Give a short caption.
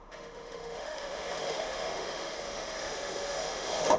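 Bowl gouge cutting the bottom of a small wooden box spinning on a lathe.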